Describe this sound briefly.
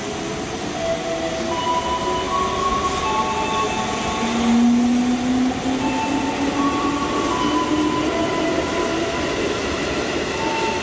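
KRL Commuter Line electric multiple unit pulling out and gathering speed. Its traction motors give a whine that rises in pitch, with higher tones shifting in steps, over the rumble of the wheels on the rails.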